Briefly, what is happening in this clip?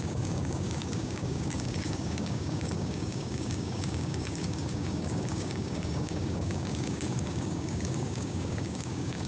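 Wood fire in a fireplace crackling, with sharp pops scattered through over a low steady rumble of the flames.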